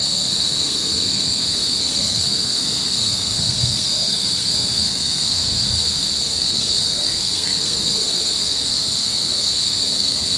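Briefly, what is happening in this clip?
Steady chorus of insects, a continuous high-pitched shrill with no breaks.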